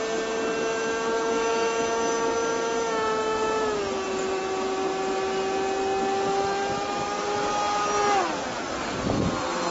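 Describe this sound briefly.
Multiplex Shark RC model plane's motor and propeller whining steadily in flight.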